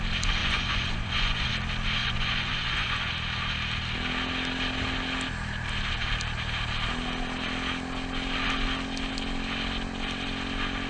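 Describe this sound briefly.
Yamaha Cygnus 125 scooter's single-cylinder four-stroke engine running at a steady cruising speed, its pitch holding level, under loud wind and tyre hiss on a wet road.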